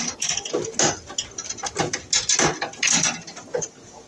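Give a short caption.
Irregular clicks, taps and scrapes of a stiff electrical conductor and a hand tool against a metal sub-panel as the wire is worked into a terminal.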